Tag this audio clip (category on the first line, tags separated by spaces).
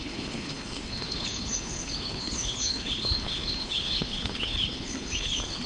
Soundscapes > Nature
sound-installation Dendrophone natural-soundscape field-recording raspberry-pi phenological-recording data-to-sound weather-data alice-holt-forest nature soundscape modified-soundscape artistic-intervention